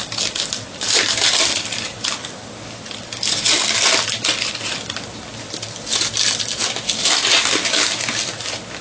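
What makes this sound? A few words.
foil wrapper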